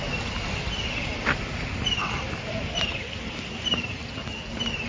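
A small bird chirping over and over in short falling notes, with a few sharp footsteps on paving about one and a half, three and four seconds in, over a steady outdoor background hum.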